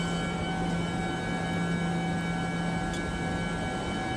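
Steady drone of running chiller machinery: a strong low hum with several fainter steady tones above it, over an even rushing noise.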